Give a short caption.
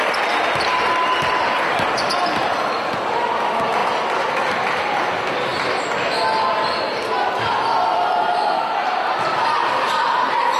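A basketball bouncing on a wooden court during live play, short thuds of the dribble under a steady murmur of voices from players and spectators.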